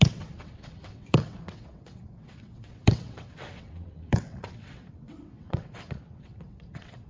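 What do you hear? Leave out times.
Soccer ball being juggled.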